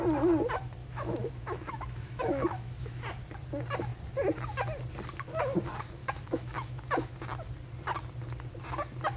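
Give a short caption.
Newborn puppies nursing on their mother dog: a continual patter of faint squeaks, little whimpers and suckling clicks as they squirm for a teat.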